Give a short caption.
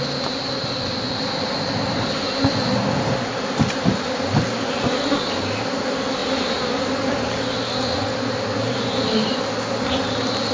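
Swarm of honeybees buzzing steadily in flight around a hollow-log hive as a colony is shaken from a sack to the entrance, single bees buzzing close past now and then.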